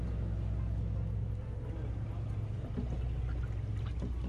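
Sportfishing boat's engine running steadily: a low, even drone.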